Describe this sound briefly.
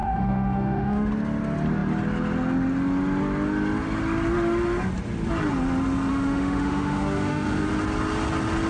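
Porsche flat-six engine heard from inside the cabin, accelerating hard on track.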